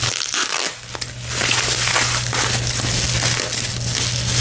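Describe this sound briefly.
Plastic bubble wrap crinkling and crackling as it is handled and pulled off a lightsaber hilt by hand.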